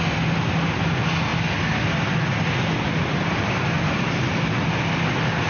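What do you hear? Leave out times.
Steady low diesel drone of the Khyber Mail express train at the platform, a constant hum with a hiss over it that does not change.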